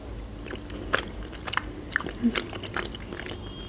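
Close-miked chewing of boiled pelmeni dumplings with cheese sauce, with short wet mouth clicks scattered through.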